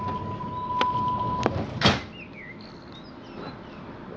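Hamburg U-Bahn DT3-E train's doors closing. A steady high warning beep sounds with a few clicks and stops a little over a second in, then the doors shut with one loud bang.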